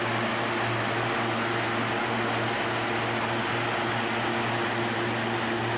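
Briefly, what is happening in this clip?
High-expansion foam generators discharging in a hangar: a loud, steady rushing of foam and water pouring down, over a constant low fan hum.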